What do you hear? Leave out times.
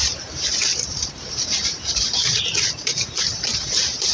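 Thin clear plastic bag rustling and crinkling in short, scattered bursts as it is twisted closed and tied by hand.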